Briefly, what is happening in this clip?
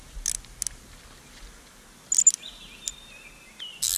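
Fly reel clicking in rapid bursts as line runs off or is reeled back while a big hooked brown trout is played on the rod.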